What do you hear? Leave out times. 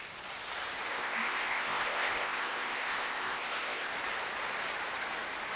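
Audience applauding.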